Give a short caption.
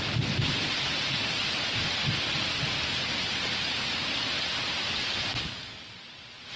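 Heavy thunderstorm rain with a steady, dense hiss.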